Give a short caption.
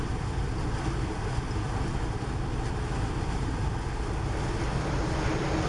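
Steady drone of a ship's engines with wind and water noise, as heard on deck.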